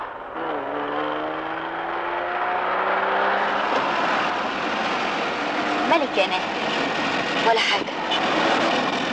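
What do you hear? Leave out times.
Jet airliner engines running with a loud, steady roar and high whine, as for a take-off.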